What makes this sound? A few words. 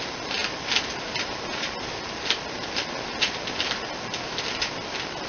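Rubik's cube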